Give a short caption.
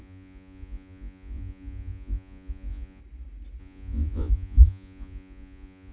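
Cardstock strips being handled and laid down on a cutting mat: light taps and clicks over a low rumble.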